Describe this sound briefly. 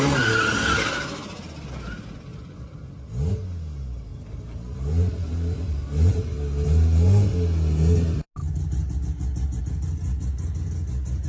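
First-generation Mazda RX-7's rotary engine revved in repeated quick blips.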